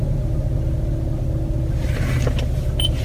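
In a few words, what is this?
car engine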